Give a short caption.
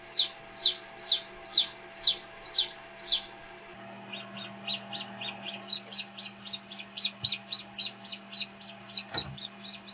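Newly hatched chick peeping.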